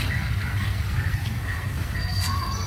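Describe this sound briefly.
Outdoor ambience: a steady low rumble with faint, short high chirps and whistles from birds, and a few light clicks.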